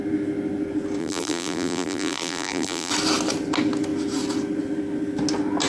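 Scattered light clicks and crinkling from a hand handling the crumpled, jammed paper and ink tubes inside an Epson L380 inkjet printer, with a pair of sharper clicks near the end, over a faint steady hum.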